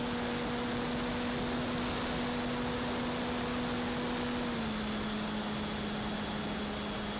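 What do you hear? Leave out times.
Electric motor and propeller of a Parkzone Sport Cub RC plane in flight, humming steadily over a steady rush of wind on the onboard camera.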